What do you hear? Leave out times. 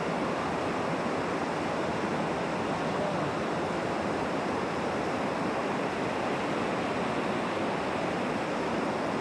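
Waterfall: a steady rush of falling water, with no break or change.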